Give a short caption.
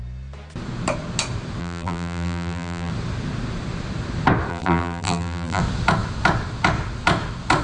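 Hammer driving nails into wooden purlins on roof trusses.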